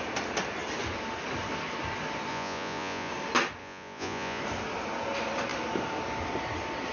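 Steady mechanical whir of commercial kitchen equipment with a constant hum, with light clinks of stacked metal baking pans being touched by hand. A sharp knock about three and a half seconds in is followed by a short dip in the sound.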